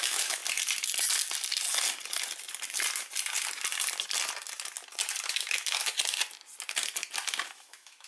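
Shiny foil wrapper of a Panini Prizm basketball card pack crinkling and crackling as it is worked open by hand. The crackle is dense for about seven and a half seconds, then thins to a few soft rustles near the end.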